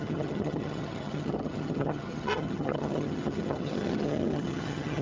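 Motorcycle riding along a road, its engine and road noise steady, with one short vehicle horn toot about two seconds in.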